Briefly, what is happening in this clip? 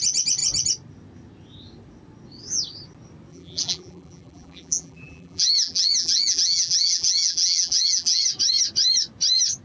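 Male olive-backed sunbird singing.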